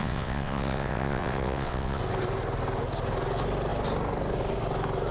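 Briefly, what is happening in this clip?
Small motorcycle engine running steadily while being ridden, loud and close.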